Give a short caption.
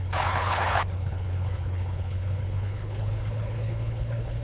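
A Cessna 182R's six-cylinder Continental O-470 engine and propeller running steadily at taxi power, a low drone heard inside the cockpit.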